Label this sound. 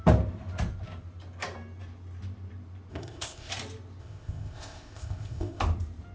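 door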